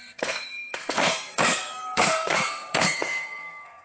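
Five rapid gunshots about half a second apart, each followed by the ringing clang of a steel target plate being hit.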